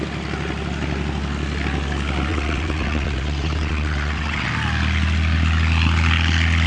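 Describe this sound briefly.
P-51 Mustang's V-12 piston engine and propeller running at high power as the fighter rolls down the runway.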